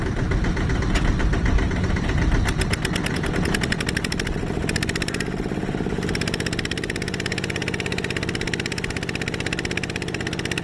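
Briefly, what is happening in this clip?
Single-cylinder diesel engine of a Kubota RT120 walking tractor running steadily while hauling a loaded trailer through mud.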